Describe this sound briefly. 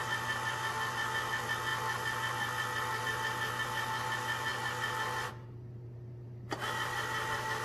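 Hamilton Beach Smooth Touch electric can opener running with a steady motor whine as it turns the can and cuts around the side of the rim.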